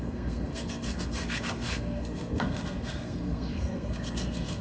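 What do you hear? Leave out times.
Serrated kitchen knife sawing through a tomato in short back-and-forth strokes, in several runs.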